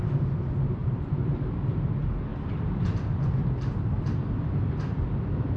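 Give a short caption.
A steady low rumble of noise.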